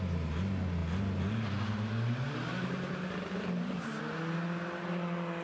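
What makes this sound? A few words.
race car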